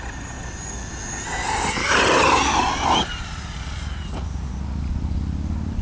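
Traxxas E-Revo brushless RC truck driving flat out: a high electric-motor whine builds, then swells into a loud rush of motor and tyres on dirt as it goes by about two to three seconds in. After that the sound falls back to a lower rumble.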